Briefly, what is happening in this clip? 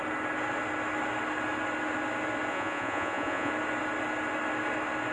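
Steady whir and hum of running industrial machinery and fans.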